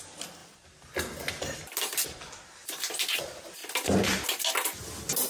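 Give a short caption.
Irregular clatter of pipe work by hand: knocks, clinks and scrapes as a white plastic central heating pipe and a green-handled pipe bending tool are handled and bent on a concrete floor.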